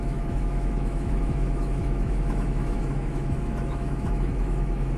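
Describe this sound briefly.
Hattat 398 tractor's diesel engine running steadily under load as it pulls a mounted moldboard plough through the soil, heard from the cab.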